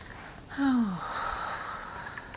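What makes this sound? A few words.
sigh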